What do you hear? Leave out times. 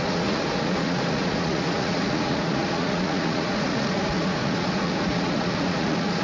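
Interior sound of a GM New Look trolleybus with Brown Boveri electric propulsion under way.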